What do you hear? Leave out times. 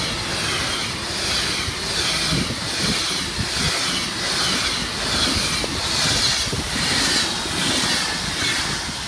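Passenger train of SBB coaches hauled by an electric locomotive passing close at speed.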